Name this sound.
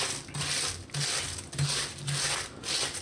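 plastic sheet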